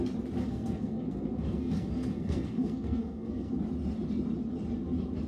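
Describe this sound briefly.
Narrow-gauge railway carriage running along the track, heard from inside: a steady low rumble of wheels on rail.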